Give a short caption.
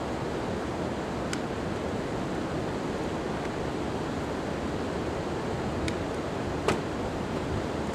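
Steady rushing background noise, with a handful of short sharp clicks and knocks.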